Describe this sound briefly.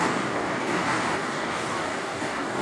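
A freight train of autorack cars rolling past on the rails: a steady rush of wheel and car noise with faint clicks. Wind buffets the microphone throughout.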